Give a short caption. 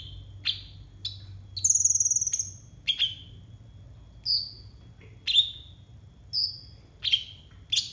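Brown-throated sunbird (konin) calling.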